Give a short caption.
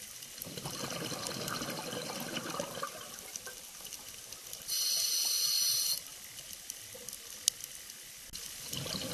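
Underwater reef ambience: a faint steady hiss with scattered small clicks.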